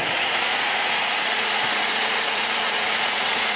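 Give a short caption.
Electric drill running steadily, spinning the fuel pump of a Rochester mechanical fuel injection unit during a bench flow test.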